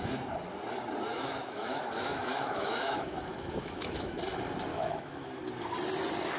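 Yamaha Banshee 350 quads' two-stroke twin engines revving up and down as they ride and drift, their aftermarket FMF and Pro Circuit exhausts giving a continuous two-stroke exhaust note that rises and falls.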